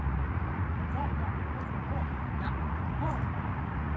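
Outdoor background on an open field: a steady low rumble with faint, far-off voices calling now and then.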